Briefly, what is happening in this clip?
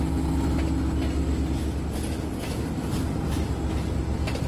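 Passenger coaches of a departing Indian Railways Humsafar Express rolling past, wheels clicking rhythmically over rail joints.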